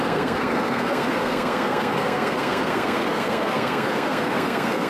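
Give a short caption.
Shallow, fast river rushing over rocks: a steady, unbroken water noise.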